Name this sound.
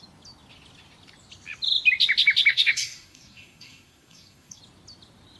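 bird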